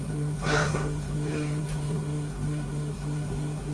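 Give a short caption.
Steady electrical hum, a constant drone made of several evenly spaced tones.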